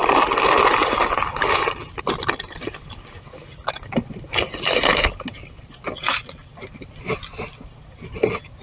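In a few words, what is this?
dry leaves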